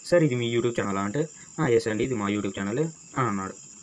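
A person speaking in short phrases, with a steady high-pitched whine in the background.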